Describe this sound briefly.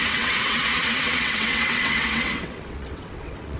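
Stone bead milling machine running with water pouring into its drum from a hose.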